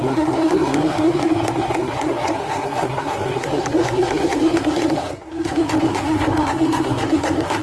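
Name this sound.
sewing machine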